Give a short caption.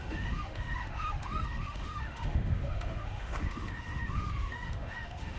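Wind rumbling on the microphone over water sloshing against a plastic sit-on-top fishing kayak's hull.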